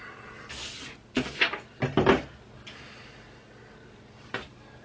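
Handling noises at a table: a short rustle of paper about a second in, then a cluster of quick knocks and bumps of a hand-held wooden board against the tabletop, and one sharp click near the end.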